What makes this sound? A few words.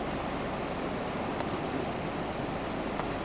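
surf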